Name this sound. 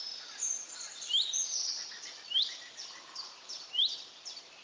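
bird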